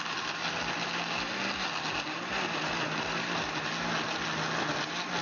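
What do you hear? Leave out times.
Proctor Silex countertop blender running, its blades churning ice cubes and frozen strawberries into a smoothie.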